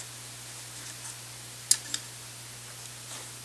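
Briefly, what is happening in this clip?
Sparse small clicks and ticks of parts and tools being handled while fitting an AR-15 handguard rail.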